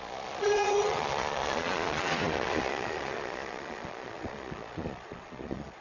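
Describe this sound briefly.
A train approaching and passing at speed through a station.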